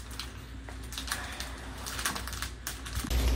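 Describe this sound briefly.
Quick, irregular light clicks of computer-keyboard typing.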